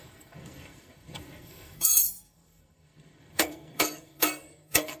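Hammer blows on steel, about two a second, each with a short metallic ring: the three-leg puller is being struck to shock a seized magneto flywheel loose on an old Rajdoot motorcycle. The blows start about three and a half seconds in, after a short sharp burst of noise about two seconds in.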